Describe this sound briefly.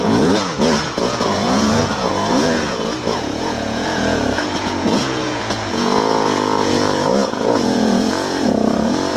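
Dirt bike engine revving up and down as the bike climbs a rough, rocky trail.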